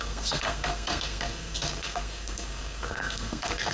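Computer keyboard typing: a quick, irregular scatter of light key clicks.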